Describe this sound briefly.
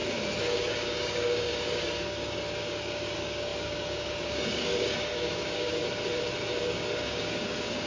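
Belt grinder running with a steel kitchen-knife blade held against the moving abrasive belt: a steady grinding noise over the machine's even hum.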